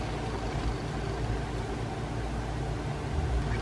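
Steady low hiss with a faint hum underneath: room tone, with no distinct events.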